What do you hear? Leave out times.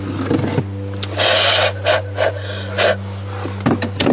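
Rustling of a waterproof jacket and handling of camera gear.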